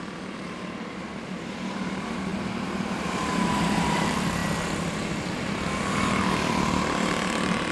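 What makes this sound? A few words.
race car engine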